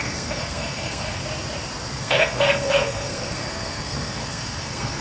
Taomi Ln., Puli Township - Early morning
Early morning, Frog calls, Dogs barking
Zoom H2n MS+XY